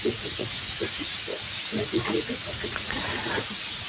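Steady hiss from a video call's audio, with faint, muffled traces of a voice too quiet to make out underneath: a participant whose speech is coming through as not audible.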